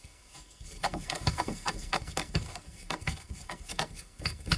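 Irregular knocks, clicks and rubbing from hands working under an acrylic bath, fitting a locking nut onto a tap's tail by hand. It starts about a second in.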